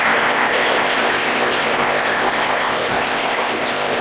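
Large audience applauding steadily in a big sports hall.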